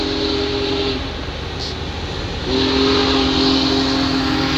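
Steam locomotive's chime whistle sounding several notes at once: a long blast that breaks off just after a second in, then sounds again about a second and a half later and holds. Underneath, the steady rumble of passenger cars rolling by on the rails.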